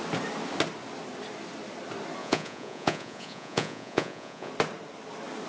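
About six sharp knocks of a kitchen knife striking a plastic cutting board as it cuts through a red spotted grouper's backbone, spaced irregularly over about four seconds, over a steady background hum.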